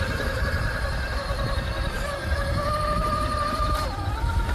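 Axial SCX6 Honcho RC crawler's electric motor and gears whining at crawling speed, the pitch shifting up a little about two seconds in and shifting again about four seconds in, over a low rumble.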